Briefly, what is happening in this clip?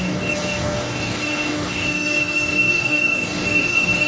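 Machinery of a Banbury mixer and extruder pelletizing line running steadily.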